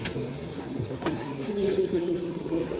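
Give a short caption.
Room noise of people getting up and moving about: scattered short knocks and clicks from furniture and footsteps over a steady background hum.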